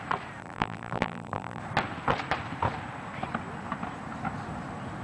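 Aerial fireworks going off: a string of sharp bangs in the first three seconds, then thinning out to a few faint pops.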